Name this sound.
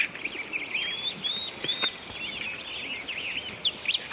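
bird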